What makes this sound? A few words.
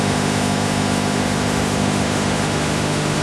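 recording noise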